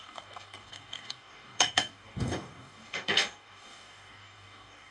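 Metal ladle clinking against a glazed ceramic bowl as soup is served. There are two sharp clinks about two seconds in, then a duller knock and a short clatter.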